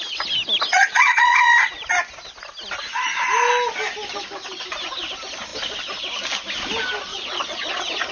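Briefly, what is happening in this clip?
A flock of chickens clucking continuously as they feed, with roosters crowing now and then.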